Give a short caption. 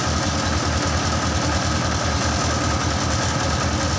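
Engine-driven mobile rice hulling machine running steadily, a constant mechanical drone with an even engine pulse as grain is milled.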